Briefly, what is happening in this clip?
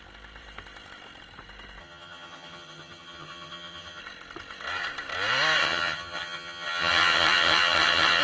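Husqvarna 545 two-stroke chainsaw revved in bursts, its pitch rising and wavering.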